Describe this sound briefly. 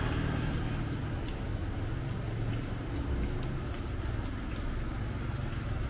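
Battered banana fritters deep-frying in a wok of hot oil: a steady sizzle with small scattered pops, over a low steady rumble.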